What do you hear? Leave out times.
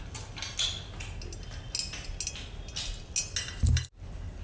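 Eating by hand: silver rings and bracelets clink and jangle against a metal wire-rack tray in scattered sharp clicks, with chewing and mouth sounds.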